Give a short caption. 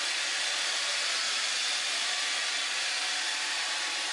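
iRobot Roomba 600-series (Roomba 650) robot vacuum running on a hard wooden floor: a steady, even whir of its suction fan and brush motors, with a few faint steady tones in it.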